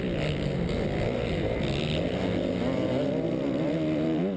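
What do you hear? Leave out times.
Motocross bike engine heard from the rider's helmet, revving up and dropping back again and again as the rider accelerates and shifts through the gears, with wind noise on the microphone.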